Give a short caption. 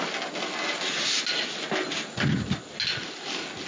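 A locked gate being climbed over: a run of scattered knocks, clanks and scrapes from hands and feet on the gate.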